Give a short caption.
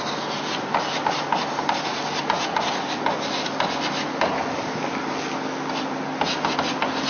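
Chalk scratching and tapping on a chalkboard as words are written by hand, in quick uneven strokes.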